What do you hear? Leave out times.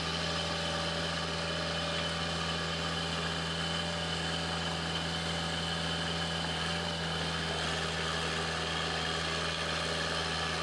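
Horizontal directional drilling rig's engine running steadily under load with a steady, unchanging drone and a held whine, as the rig pulls its drill pipe back out of the bore during pullback of the geothermal loop pipe.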